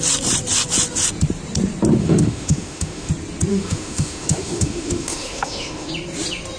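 Stone roller rubbed back and forth over a flat grinding stone (shil-nora), crushing whole spice seeds: quick rasping strokes that stop about a second in, followed by scattered light taps of stone on stone.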